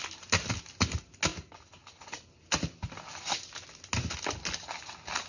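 Wrapped trading-card packs being pulled from a cardboard box and dealt onto a countertop: irregular taps, clicks and soft thuds, with wrapper crinkle.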